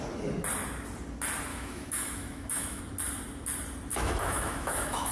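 Table tennis ball clicking off paddles and the table: single hits spaced under a second apart, then a quicker run of hits about three and a half seconds in, as a serve starts a new rally.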